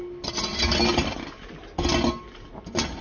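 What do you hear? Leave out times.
Dishes and utensils being handled.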